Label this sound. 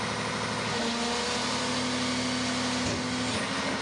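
garbage truck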